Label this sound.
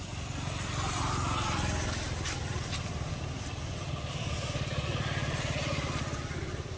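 vehicle engine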